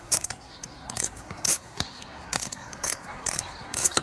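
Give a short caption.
Hand ratchet with an 8 mm socket clicking in quick runs as the bolts are backed out.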